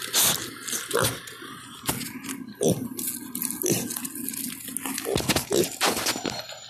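Kunekune pig snuffling, grunting and chewing right at the microphone, in short separate sounds about a second apart.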